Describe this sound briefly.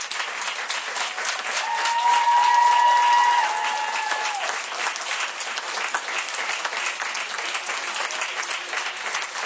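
Audience applauding steadily.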